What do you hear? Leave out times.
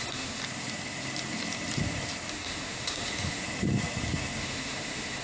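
Small sharp clicks and light knocks of a screwdriver working the screws of a metal radio tuner module's chassis.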